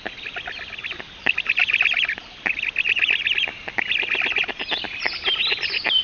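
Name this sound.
stork chicks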